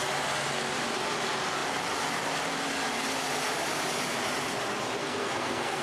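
Several dirt-track modified race cars racing around the oval at speed, their engines running together in a loud, steady din of overlapping engine notes that shift in pitch as the cars pass and lift through the turns.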